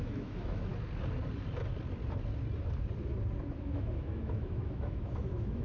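Steady low rumble of an underground MRT station, with a few light clicks.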